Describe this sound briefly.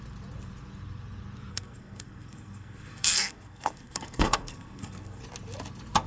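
A bundle of wires being handled and bent inside a heat pump's sheet-metal control box: scratchy rustling and light clicks.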